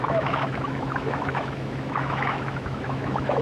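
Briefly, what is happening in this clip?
Double-bladed kayak paddle strokes.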